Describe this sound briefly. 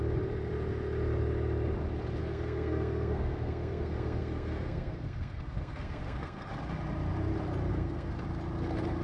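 Honda CD70 motorcycle's small single-cylinder four-stroke engine pulling under load up a long climb.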